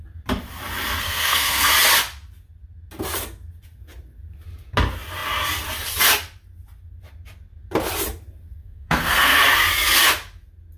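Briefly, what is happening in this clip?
A 12-inch drywall taping knife scraping wet joint compound across the wall, smoothing a coat over a butt joint with heavy pressure on the outer edge. There are three long scraping strokes with a few short scrapes between them.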